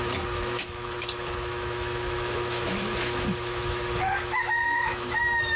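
A rooster crowing about three and a half seconds in: a short note, then two long held calls, the last falling slightly at the end, over a steady low hum.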